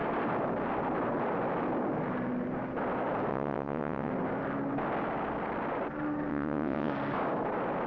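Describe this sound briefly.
Aircraft engine noise on a film soundtrack: a dense, steady roar with a faint engine pitch that slides up and down at times.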